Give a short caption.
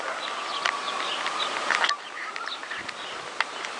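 Outdoor spring ambience of small birds chirping and singing, broken by a few sharp clicks that are the loudest sounds.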